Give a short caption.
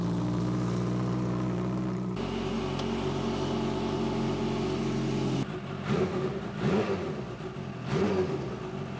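Kawasaki Ninja H2's supercharged inline-four engine catching on the starter and idling.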